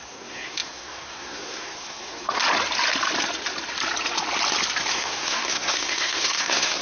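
A fishing keepnet being hauled out of a lake. From about two and a half seconds in, water streams and splashes out through the mesh.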